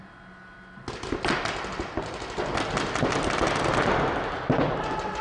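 Paintball markers firing in rapid, irregular strings of sharp pops from several guns at once, starting about a second in.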